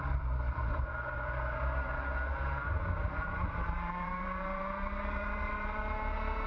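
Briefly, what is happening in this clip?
Two-stroke racing kart engine at full race pace, heard onboard, its pitch rising and falling through the corners.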